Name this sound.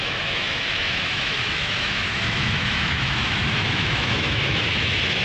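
rushing noise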